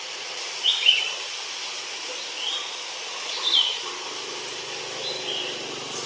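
Forest ambience: short high bird chirps, about five spread through it, over a steady hiss, with a faint low hum coming in about halfway.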